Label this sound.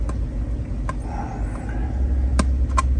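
plastic trim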